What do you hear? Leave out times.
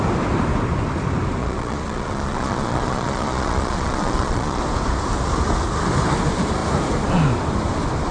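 Sea waves washing against rocks, with wind on the microphone, as a steady noise without a break.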